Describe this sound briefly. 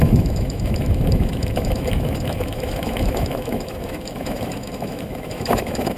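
Mountain bike rolling over a rough dirt trail.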